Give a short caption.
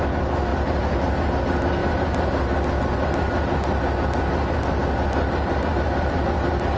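GE C44AC diesel-electric locomotives running steadily with a coal train during unloading: a deep, constant engine drone with a steady whine over it and scattered light clicks from the train.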